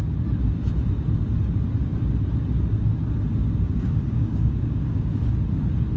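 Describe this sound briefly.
Steady low cabin drone of an ATR 42-600's twin PW127 turboprops and propellers, heard from inside the cabin during the descent to land. A few faint ticks sit over it.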